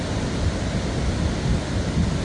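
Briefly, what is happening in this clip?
Water cascading down a concrete stepped dam spillway: a steady, heavy rush of falling water.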